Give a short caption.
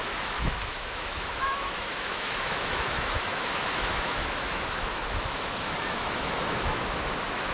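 North Sea surf breaking and washing up the flat sand in a steady rush that swells now and then as waves come in, with wind gusting on the microphone in irregular low thumps.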